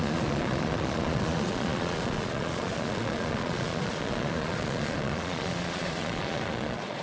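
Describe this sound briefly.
Fendt combine harvester running while harvesting: a steady engine and machinery drone.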